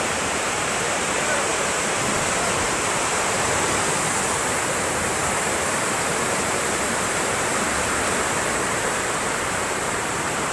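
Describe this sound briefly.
Steady rushing of a river in flood, brown floodwater pouring past under a bridge, an even noise that holds without a break.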